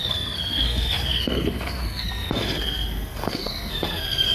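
Fireworks going off: several overlapping high whistles that each fall in pitch, mixed with a handful of sharp bangs about a second apart.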